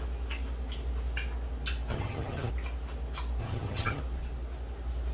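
Eating at a table grill: scattered light clicks and taps, about one or two a second and irregular, from chopsticks, tongs and dishes over the griddle, over a steady low hum.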